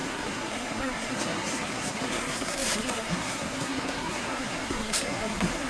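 A steady room hum with a few faint clicks and slides of trading cards being handled.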